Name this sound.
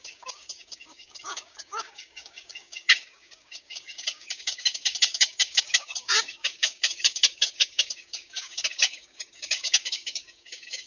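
heron chick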